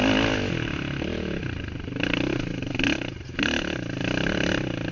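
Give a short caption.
Suzuki LT-R450 quad's single-cylinder four-stroke engine revving hard at racing pace, the engine note rising and falling as the rider works the throttle, with brief drops in level several times.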